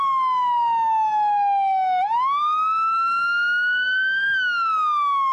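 Police car siren in a slow wail: one loud, clean tone that falls for about two seconds, rises again, then falls once more.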